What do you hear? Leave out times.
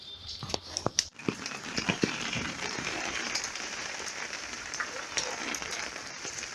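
Steady pattering hiss like rain falling on a surface, dense with small ticks.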